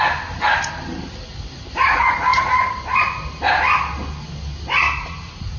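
An animal calling in short, high-pitched yelps, about eight of them, one drawn out for most of a second a little after one and a half seconds in.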